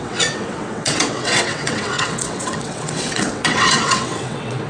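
Spatula scraping across a nonstick frying pan in several short strokes as it works under a cooking pancake to loosen and flip it, over a faint steady sizzle.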